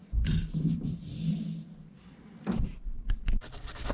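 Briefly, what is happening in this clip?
Hands handling thin cord on a carabiner: the rope rubs and scratches.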